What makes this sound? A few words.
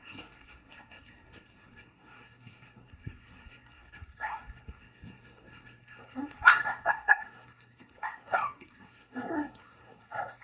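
puppy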